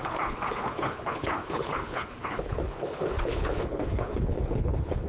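Wheeled luggage rolled along a wooden boardwalk, with footsteps: a rapid, uneven clatter of the wheels over the plank joints. A low rumble grows louder from about halfway through.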